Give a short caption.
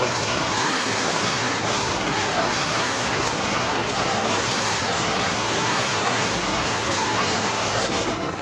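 Loud, steady wind rush buffeting the microphone of a phone filming from a moving motorcycle.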